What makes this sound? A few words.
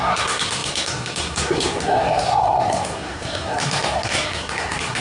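dove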